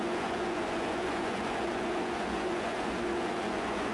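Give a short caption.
MTR Adtranz-CAF electric multiple unit standing at the platform, its onboard equipment giving a steady hum and rushing noise. A constant tone runs through it, and a lower tone drops in and out.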